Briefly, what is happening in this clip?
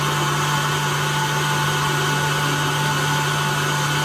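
KitchenAid stand mixer whipping egg-white meringue with its whisk, the motor running steadily with a constant hum and whine while caramel is drizzled into the bowl.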